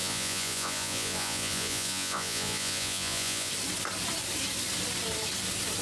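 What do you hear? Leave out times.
Meat and vegetables sizzling in a hot wok during a stir-fry, with a metal ladle scraping and clacking against the wok. The sizzle is steady; sharp clacks are scattered through.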